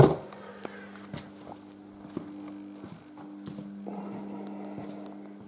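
A steady low electrical hum in a small garage, with a few faint scattered clicks and steps on the concrete floor. A soft hiss joins about three and a half seconds in.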